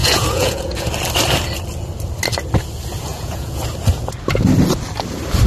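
Short split firewood pieces knocking together as they are stacked on the ground, with one sharp clack a little before the halfway point. Near the end comes shuffling and a rustle of a heavy wool blanket being handled.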